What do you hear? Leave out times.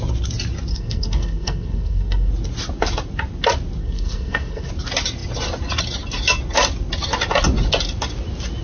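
Scattered light clicks and taps, irregular and a few sharper, of gloved hands handling cables and seating connectors on the main board of an opened DLP projector.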